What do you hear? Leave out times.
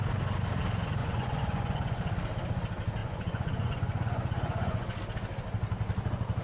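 Motorela's motorcycle engine running steadily while the vehicle is under way, with frequent knocks and rattles as it jolts over a rough road.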